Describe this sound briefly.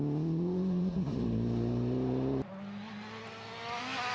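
Rally car engines revving hard, pitch climbing and falling back again and again through gear changes, as several cars in turn accelerate past on tarmac stages.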